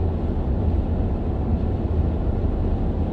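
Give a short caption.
Steady low road rumble inside a car cruising at highway speed: tyre and wind noise heard through the cabin.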